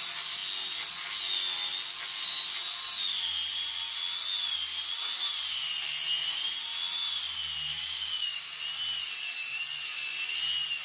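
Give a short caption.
Angle grinder with a hook-and-loop sanding disc sanding a jujube-wood slab, running continuously with a high whine that wavers in pitch as the disc bears on and eases off the wood.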